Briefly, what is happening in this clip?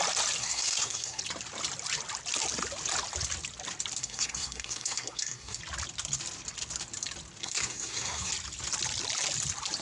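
Water sloshing and splashing against a small wooden outrigger boat's hull, with irregular sharp splashes and drips as a fishing longline is hauled in by hand.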